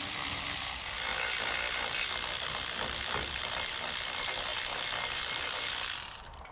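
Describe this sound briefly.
Cordless electric ratchet running in three bursts.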